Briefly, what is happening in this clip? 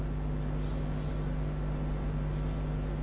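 Steady low electrical hum with hiss from the narration microphone's recording chain, with a few faint ticks.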